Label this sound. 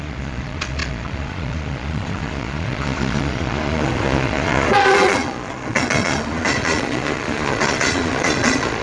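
train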